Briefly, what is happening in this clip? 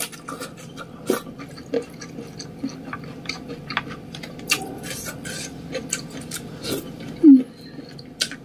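Close-up eating of spicy ramen noodles: slurping and chewing with many small wet mouth clicks.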